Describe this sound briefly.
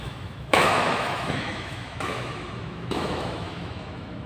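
Badminton rackets striking a shuttlecock in a doubles rally.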